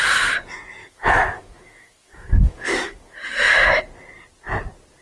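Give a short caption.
A woman's heavy, laboured breathing from the exertion of dumbbell split squats.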